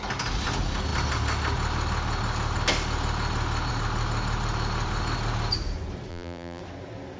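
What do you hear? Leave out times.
School bus engine started with the key and running.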